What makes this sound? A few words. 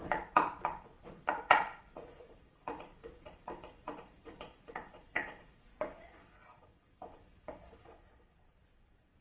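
spoon stirring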